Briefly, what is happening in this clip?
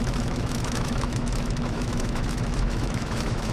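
Heavy rain hitting a moving car's windshield and roof as a steady dense patter, heard from inside the cabin, with a steady low engine and road hum underneath.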